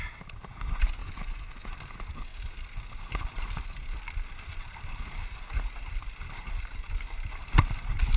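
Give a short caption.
A 2012 Scott Scale RC 29 carbon hardtail mountain bike running fast downhill over a dirt and stone trail: steady tyre and rolling rumble with many sharp knocks and rattles as it hits roots and rocks.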